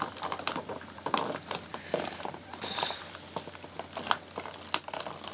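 Hands working a doll free of its cardboard and plastic packaging: irregular clicks, taps and crinkles.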